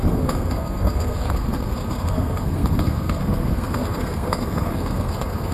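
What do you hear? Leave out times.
Bicycle riding along a concrete path, heard through a handlebar-mounted GoPro Hero 2: a steady low rumble with scattered small knocks and rattles.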